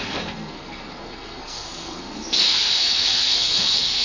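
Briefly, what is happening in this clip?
Ikarus 280 articulated bus heard from inside. A falling whine fades as the bus slows.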